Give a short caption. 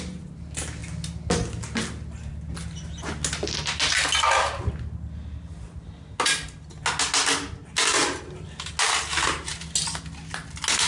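Thin sheet ice over shallow water being broken up.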